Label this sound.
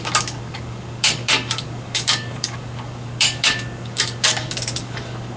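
torque wrench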